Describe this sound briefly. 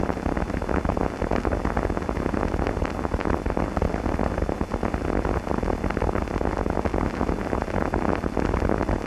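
Surface noise of an old film soundtrack: a steady hiss thick with irregular crackles and clicks, with no distinct event standing out.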